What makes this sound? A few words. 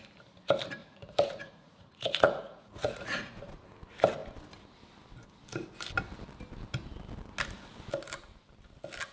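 knife chopping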